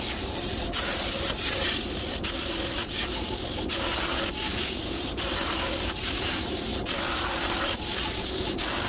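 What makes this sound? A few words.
plasma cutter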